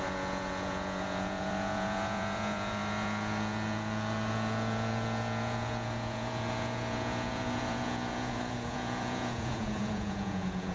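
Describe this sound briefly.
Caterham Seven race car engine at full throttle, heard from the cockpit.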